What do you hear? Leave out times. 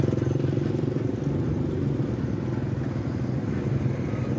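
Small motorcycle engine running steadily at cruising speed, heard from on board, with wind on the microphone and road noise.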